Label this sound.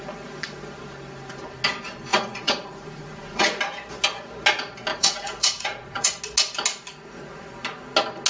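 clinking objects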